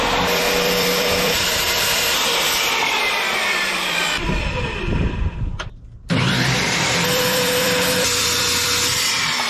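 Corded circular saw cutting half-inch sanded plywood. It runs through one cut, winds down about four seconds in, then starts again with a jump in level about six seconds in for a second cut.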